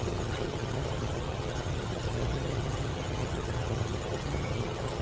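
Steady low drone of a commercial kitchen's exhaust hood fans, with a constant hum and rushing air and no distinct knocks or clatter.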